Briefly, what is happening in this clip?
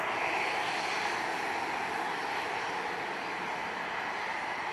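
Boeing 787 jet engines running as the airliner moves along the runway, a steady rushing noise.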